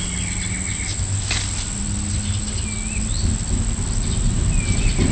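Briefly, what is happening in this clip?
Outdoor ambience.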